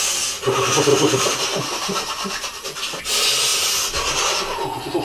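A man's hissing breaths through his mouth and low wordless moans as he reacts to the cold of an ice bath. There is a loud hissing breath at the start and another about three and a half seconds in, with moaning between them.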